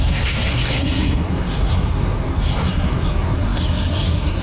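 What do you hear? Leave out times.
Soft dough being kneaded by hand in a glass bowl.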